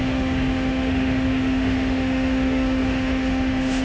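Steady machine hum from a fan or motor running, holding one constant low tone over an even whir, with a brief faint rustle near the end.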